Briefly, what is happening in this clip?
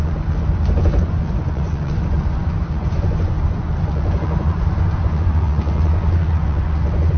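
Engine and road noise of a moving bus heard from inside the passenger cabin.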